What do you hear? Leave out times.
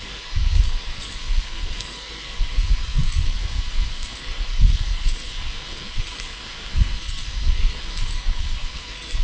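Computer mouse clicks at irregular intervals, with dull low thumps that are louder than the clicks, over a steady hum and hiss.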